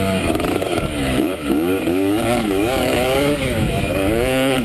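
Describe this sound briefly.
Motocross dirt bike engine revving hard and easing off again and again through gear changes, heard from the rider's helmet camera.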